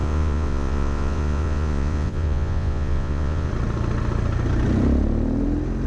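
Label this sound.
wind and road noise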